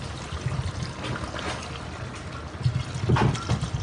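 Water poured from a jug into a steel cooking pot of browned chicken, trickling and splashing steadily, with one louder moment about three and a half seconds in.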